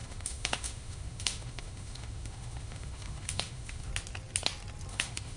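Wood campfire crackling, with sharp pops scattered irregularly over a steady low rumble.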